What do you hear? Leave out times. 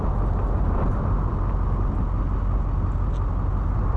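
Gusty wind buffeting the microphone through the open pickup cab, over the low steady rumble of the idling truck.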